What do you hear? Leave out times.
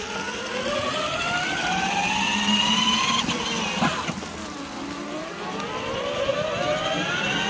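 Electric ride-on toy car's motor and gearbox whining, the pitch rising as it speeds up and falling back as it slows, several times over.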